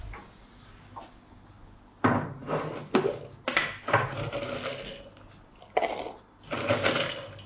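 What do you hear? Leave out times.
A plastic container of dry dog treats being opened and handled.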